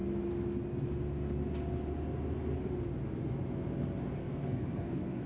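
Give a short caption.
Volvo Olympian 12M double-decker bus under way, heard from the upper deck.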